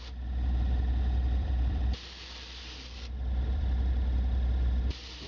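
Airbag suspension on a lowered pickup being let down by remote: spells of air hissing out of the bags alternate with spells of a louder, steady low hum, three hissing spells in all, as the truck settles lower.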